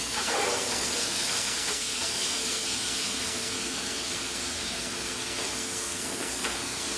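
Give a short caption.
Beef roast searing in a hot skillet, sizzling steadily, with a few light clicks now and then.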